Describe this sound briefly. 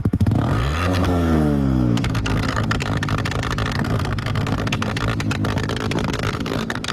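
Yamaha R15's single-cylinder engine revved hard through a full-system aftermarket exhaust, held high for most of the time.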